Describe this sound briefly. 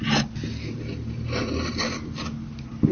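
Kai 7250 fabric shears cutting through several pinned layers of cotton fabric: faint, scattered snips and rubbing of the blades and cloth.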